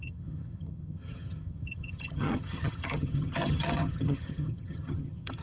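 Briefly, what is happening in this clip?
Water splashing and sloshing at the boat's side as a netted muskellunge thrashes in the landing net.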